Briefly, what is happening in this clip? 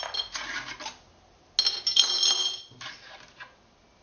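Steel wire brush scrubbing a corroded knife-handle liner, a steady rasping.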